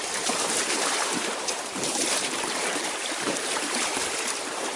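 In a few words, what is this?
river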